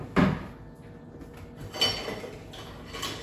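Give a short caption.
Kitchen cupboard doors and dishes being handled.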